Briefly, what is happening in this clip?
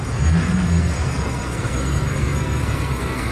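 Street traffic: cars and pickup trucks passing and idling, their engines giving a steady low rumble.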